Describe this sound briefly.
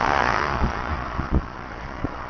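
A car overtaking the bicycle.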